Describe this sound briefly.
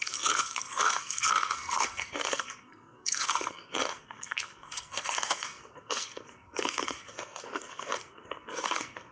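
Hard ice chips coated in matcha powder being bitten and chewed.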